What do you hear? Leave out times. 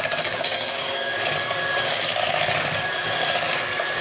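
Electric hand mixer running steadily, its beaters churning thick cream cheese and sugar batter in a bowl; a steady motor whine.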